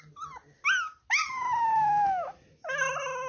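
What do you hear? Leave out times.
Young puppy howling.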